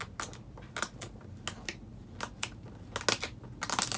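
Plastic shrink wrap crinkling and tearing as it is peeled off a Blu-ray case: irregular crackles, coming thickest and loudest near the end.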